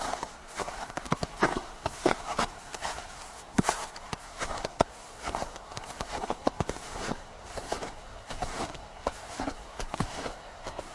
river Drava, Loka - stones, snow
Starše, Slovenia